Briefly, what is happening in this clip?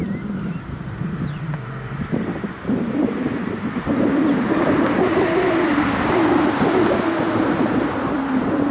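A motor vehicle passing on a road.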